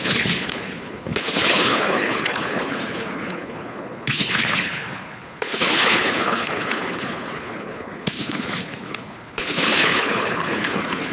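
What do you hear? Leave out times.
Shiny Star 'Deep Impact' 12-shot firework cake firing shot after shot.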